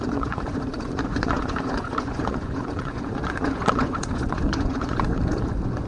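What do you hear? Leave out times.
Mountain bike riding over a rough dirt and gravel track, heard from the handlebars: continuous tyre rumble with the bike rattling and knocking over the bumps.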